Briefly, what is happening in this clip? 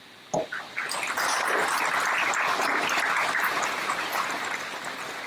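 Crowd applauding after a speech.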